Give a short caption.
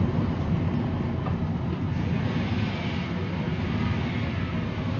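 Cummins ISL9 diesel engine of a NABI 40-SFW transit bus running with a steady drone, heard from the rear of the passenger cabin.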